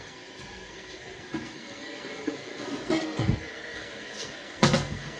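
Porcelain lid of a Glacier Bay toilet tank being lifted off and handled: clinks and scrapes about two and a half seconds in, then one sharp knock about four and a half seconds in.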